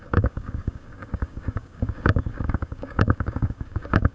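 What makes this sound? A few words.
footsteps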